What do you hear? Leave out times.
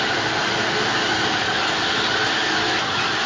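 Steady mechanical running noise of a spinning kiddie car ride, with the general din of an amusement park.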